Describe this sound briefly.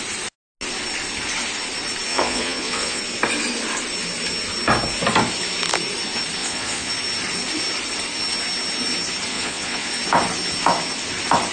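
Food deep-frying in hot oil, a steady sizzle.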